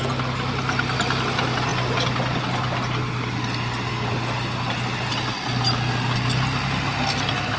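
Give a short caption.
Bulldozer's diesel engine running steadily.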